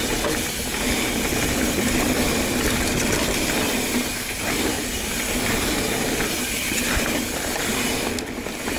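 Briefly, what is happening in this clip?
Ibis Ripley 29er mountain bike riding fast down a dirt trail: a steady rush of tyres and air with a faint steady whir and mechanical rattle.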